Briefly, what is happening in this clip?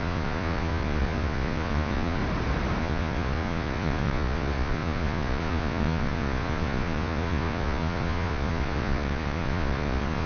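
Steady rushing of a fast-flowing river and waterfall over rock, an even, unbroken noise with no distinct events.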